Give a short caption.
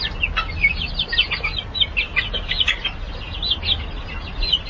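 A small flock of young mixed-breed chickens peeping and chirping continuously in short, high calls.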